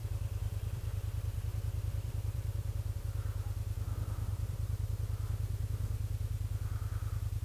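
Kymco AK550 maxi-scooter's parallel-twin engine running steadily at low revs, a fast, even low pulsing that holds the same level throughout.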